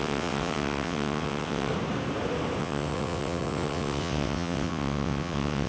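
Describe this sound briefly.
Hydraulic breaker hammer on a Caterpillar 324E excavator pounding a rock wall in several bursts of rapid, evenly spaced blows. The excavator's diesel engine runs steadily underneath.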